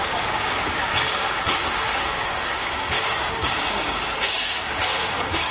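A1X Terrier 0-6-0 tank steam locomotive moving off slowly, giving soft, irregular exhaust chuffs, often in pairs, over a steady hiss and rumble.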